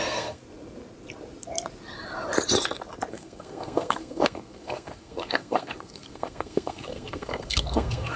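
Close-miked mouth sounds of a person eating steamed vegetable momos: a bite, then chewing with many short clicks and lip smacks.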